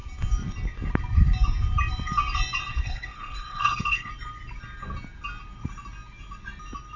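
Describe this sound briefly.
Bells on a small herd of goats clanking and tinkling irregularly as the animals move through the brush.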